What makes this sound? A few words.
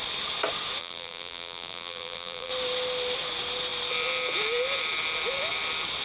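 milling machine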